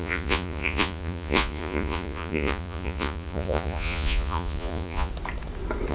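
Close-miked chewing of a mouthful of white chocolate: irregular clicks and wet mouth smacks, several a second.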